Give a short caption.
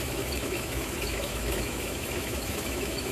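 Water trickling and splashing steadily down a small rock fountain.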